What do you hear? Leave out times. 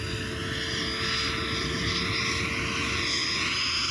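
Freewing Avanti RC jet's 80 mm 11-blade WeMoTec electric ducted fan whining steadily in flight.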